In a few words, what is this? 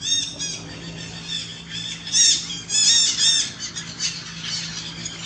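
animal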